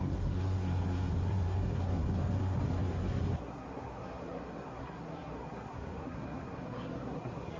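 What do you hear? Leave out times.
Ruby-throated hummingbird's wings humming loudly as it hovers right at the microphone.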